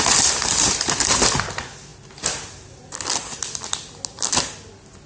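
Brown paper mailer bag crumpling and rustling as it is handled, loudest over the first two seconds, followed by a few short crinkles of clear plastic clothing packets being handled.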